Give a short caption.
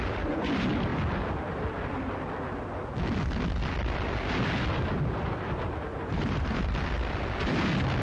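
Artillery barrage: shell bursts and gunfire follow one another densely, with a deep rumble underneath.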